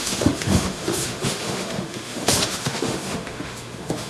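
A Great Dane chewing and tearing at a cardboard shipping box: irregular scraping and crackling of cardboard, with a sharper rip about two and a half seconds in.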